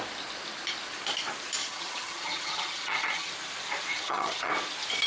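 Diced onion and garlic sizzling in a hot pot on a gas stove, with a utensil knocking and scraping against the pot several times as it is stirred.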